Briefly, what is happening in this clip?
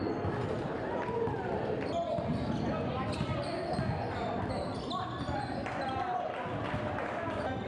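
Live basketball game sound in a gymnasium: a basketball bouncing on the hardwood floor amid indistinct calls and chatter from players and onlookers, echoing in the large hall.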